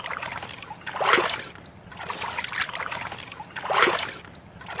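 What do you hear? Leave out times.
Hands sloshing and splashing in shallow muddy pond water while groping for an eel in a mud hole.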